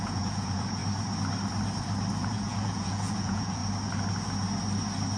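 Steady background noise: a low hum with a constant high-pitched whine, unchanging throughout.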